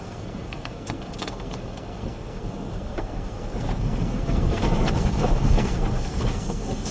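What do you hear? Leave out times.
Jeep Grand Cherokee WK2 fording a deep creek, heard from inside the cabin.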